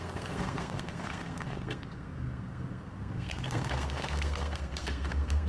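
Clear plastic packaging bag crinkling as it is handled and turned over, in irregular crackles: a first spell, then a denser, louder one from about three seconds in, with a low rumble underneath.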